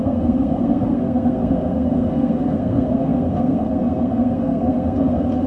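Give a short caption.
Steady hum with a few held tones from a stationary electric S-Bahn train, heard inside its driver's cab while it stands at a platform.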